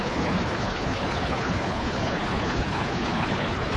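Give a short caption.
Steady heavy rain, a dense even hiss.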